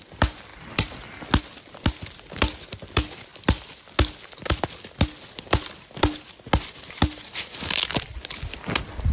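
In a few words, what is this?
hatchet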